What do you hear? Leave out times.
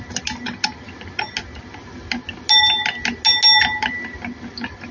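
Chopsticks beating a raw egg in a ceramic bowl: fast, even clicking of the sticks against the bowl's side.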